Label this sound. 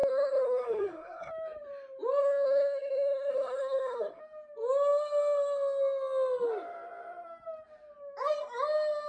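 dog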